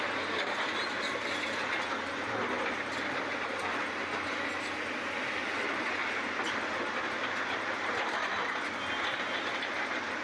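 Heavy machinery working: tracked excavators' diesel engines running with rattling and clanking. The noise is loud and steady throughout.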